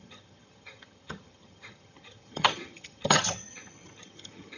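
Two brief clinks and rattles of small metal watchmaker's tools being handled on the bench, the second with a short high ring, over faint regular ticking.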